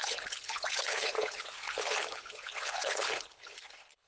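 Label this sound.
water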